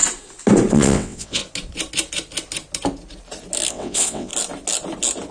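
Ratchet wrench clicking in a fast run of sharp ticks as a bolt on a steel stand is tightened, after a heavy knock of metal being handled about half a second in.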